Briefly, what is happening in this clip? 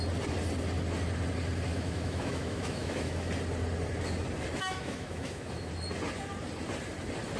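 A diesel passenger train running past on the track below, its wheels clicking steadily over the rail joints.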